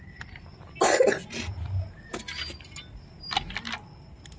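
A person coughs once, sharply, about a second in, followed by a few faint clicks of chopped vegetables being dropped by hand into a steel bowl.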